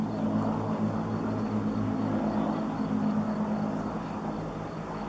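Avro Lancaster's four Rolls-Royce Merlin piston engines running with a steady, deep drone as the bomber flies its landing approach with undercarriage down, easing off a little near the end.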